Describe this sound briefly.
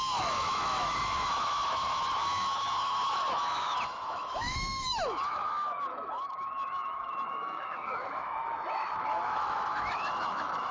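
A crowd screaming and cheering, with many high, long-held screams over the din.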